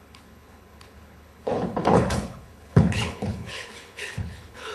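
Bodily thumps and knocks on a wooden stage floor as a dancer leaves a wooden chair: a scuffing rush about one and a half seconds in, a heavy thud about three seconds in, then several lighter knocks dying away.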